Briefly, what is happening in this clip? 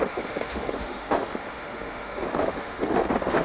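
International Harvester 434 tractor engine running as it tows a loaded trailer along the road, with wind buffeting the microphone.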